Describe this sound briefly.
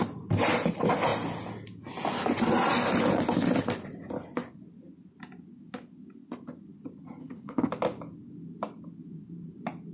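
Cardboard box handled and turned over in the hands.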